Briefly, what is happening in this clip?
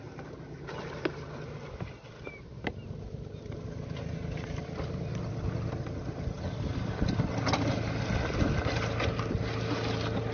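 A motor runs steadily as a rope hauls a pallet of stacked fish crates over the wooden skids and gravel.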